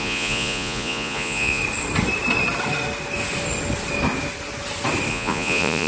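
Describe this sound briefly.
CNC pipe bending machine working through a bend: a steady high whine that wavers a little in pitch, over mechanical clatter with several sharp knocks as the bend head and tube move.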